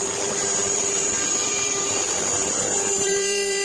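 Probotix CNC router's water-cooled spindle running with a steady high whine while its bit cuts a carbon fiber part, a loud, dense cutting noise. About three seconds in the cutting noise eases, leaving mostly the steady whine.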